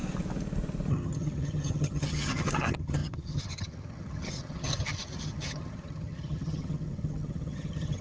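Small petrol engine on a wooden fishing boat running steadily with a low, fast-pulsing hum, with a clatter of knocks about two and a half seconds in and a sharp knock near the end.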